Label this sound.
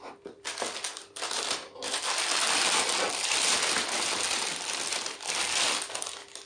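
plastic packaging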